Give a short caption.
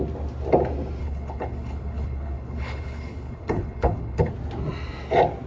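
Metal wrench on a hose fitting of a truck's air lines.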